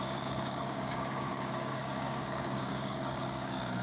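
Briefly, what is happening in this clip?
JCB 3DX backhoe loader's diesel engine running steadily while the backhoe digs.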